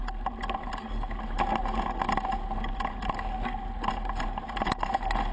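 Mountain bike rolling fast over a rough dirt trail: tyres crunching on the ground and the bike and handlebar-mounted camera rattling, with many sharp knocks from bumps, the hardest about five seconds in.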